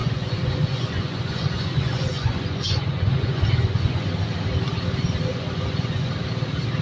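Oxy-fuel cutting torch hissing steadily as its flame burns through a rusty steel bar. One short sharp crack sounds about two and a half seconds in.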